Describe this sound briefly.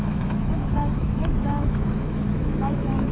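Outboard motor of a center-console powerboat running at speed as it passes close by.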